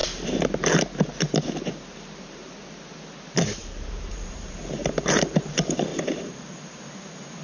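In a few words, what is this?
airsoft rifle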